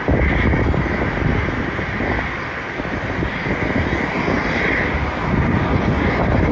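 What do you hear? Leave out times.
Jet airliner engines running steadily, with wind buffeting the microphone in irregular low gusts.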